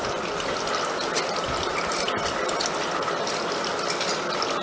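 Fluid trickling and pouring steadily from the John Deere 4300's opened rear axle housing into a bucket below.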